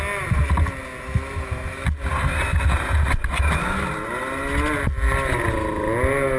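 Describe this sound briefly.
Racing boat's outboard engine heard from on board, running hard with its pitch rising and falling.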